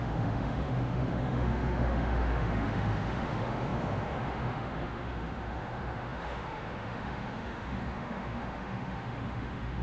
Al Quoz - Dubai - United Arab Emirates - Air Conditioned Bus Stop
Late afternoon traffic recorded inside an air-conditioned bus shelter.
Recorded using a Zoom H4
"Tracing The Chora" was a sound walk around the industrial zone of mid-Dubai.
Tracing The Chora
16 January 2016, 18:03